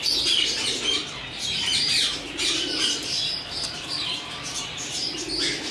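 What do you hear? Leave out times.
Diamond dove's wings flapping as it is let go from the hand into its cage, over the steady chirping of many small aviary birds.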